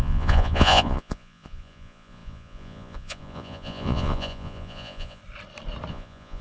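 Wind buffeting the microphone and handling noise, with a short loud burst of noise about half a second in. After that it is quieter, with scattered clicks and rustles as a fishing rod, its line and lure are handled.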